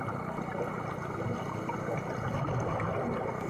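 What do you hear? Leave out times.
Scuba diver breathing through a regulator underwater.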